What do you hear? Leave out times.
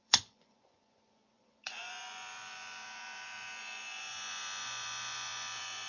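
Kemei KM-680A grooming kit handled: several sharp plastic clicks as a head is fitted to the handle.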